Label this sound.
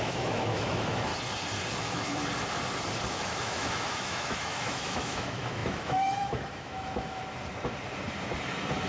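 steam train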